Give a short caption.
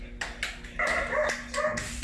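A dog barking several times in short barks.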